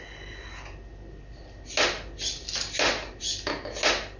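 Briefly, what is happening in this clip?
A kitchen knife mounted on a LEGO robot arm knocking and scraping against a plastic cutting board.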